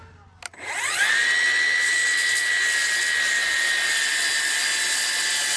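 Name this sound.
circular saw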